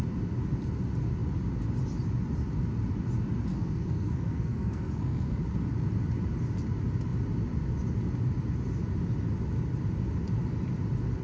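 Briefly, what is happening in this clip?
Cabin noise of a Boeing 737 MAX 8 climbing after takeoff: the steady low rumble of its CFM LEAP-1B engines and the airflow, with a faint steady tone above it.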